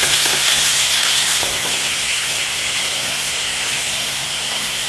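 Minced chicken, diced carrot and onion sizzling steadily in a frying pan, stirred with a silicone spatula that scrapes lightly a couple of times in the first two seconds.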